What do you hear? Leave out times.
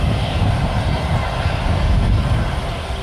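Airbus A320's twin jet engines running as the airliner rolls past on the runway.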